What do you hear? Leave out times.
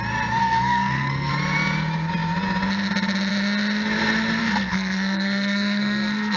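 A Mitjet race car's engine heard from inside the cockpit.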